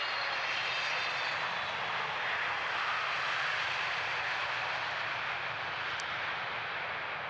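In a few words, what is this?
jet airliner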